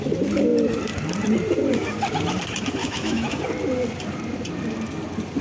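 Domestic pigeons cooing, a run of low rolling coos that rise and fall one after another. This is a cock's courtship cooing, directed at a hen ready to mate.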